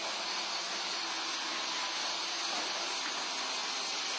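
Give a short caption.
Pile-drilling rig running steadily, a constant hissing mechanical noise of engine and hydraulics while the drilling bucket works the hole and lifts out soil, with a few faint knocks.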